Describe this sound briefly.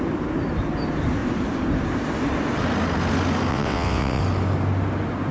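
Steady road traffic noise with a low engine hum; no bird call stands out.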